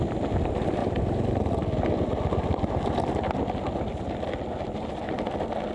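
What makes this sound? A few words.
road riding noise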